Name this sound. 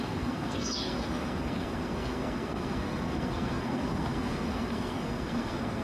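bird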